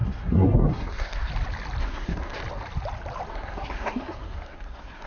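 River current rushing and splashing around a wading angler's legs while a hooked trout is played in, with small splashes and ticks through it. A brief, louder low rumble comes about half a second in.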